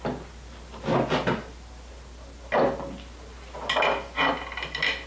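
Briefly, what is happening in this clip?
Metal clanking and knocking, irregular and spread throughout, as a small engine and metal parts are handled and fitted onto a snowmobile tunnel.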